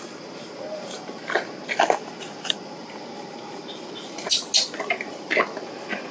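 A few sharp clicks and cracks, the two loudest close together about four seconds in, with a few faint, short squeaks from infant long-tailed macaques.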